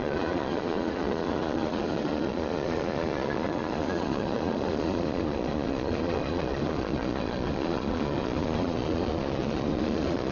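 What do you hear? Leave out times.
Freight train cars rolling past steadily on the rails.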